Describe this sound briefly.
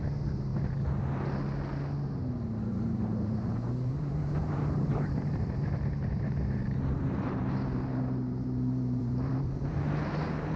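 Two-stroke stand-up jet ski engine running hard, its pitch dropping and rising again a few times as the throttle is eased and opened, with the hiss of spray and wind rushing over it.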